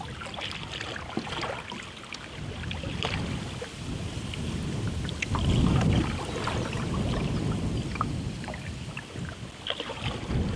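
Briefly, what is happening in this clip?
Paddles dipping and pulling through the water beside a wooden canoe, with irregular small splashes, drips and knocks and water lapping at the hull.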